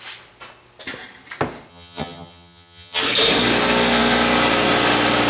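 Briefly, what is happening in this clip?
A few clicks and knocks of hands and tools on the grinder.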